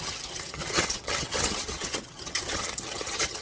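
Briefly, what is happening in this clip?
Clear plastic packaging around a bundle of makeup brushes crinkling as it is handled, a run of irregular crackles.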